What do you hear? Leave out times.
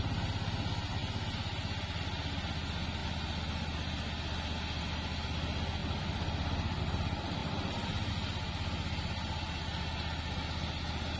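Bandsaw mill running as its band blade saws lengthwise through a sengon plank: a steady, loud machine drone with no breaks.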